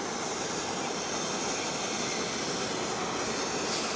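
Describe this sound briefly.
Aircraft flying over: a steady jet-engine roar that slowly grows louder.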